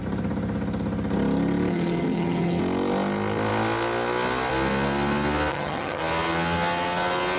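Motorcycle engine on a chassis dynamometer making a power run in one gear. The throttle opens wider about a second in, and the engine note then climbs steadily from about 4,000 rpm to over 10,000 rpm.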